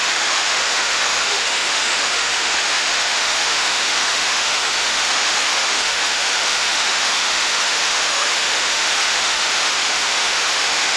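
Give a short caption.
Water cascading over a stepped weir: a steady, unbroken rush of white water.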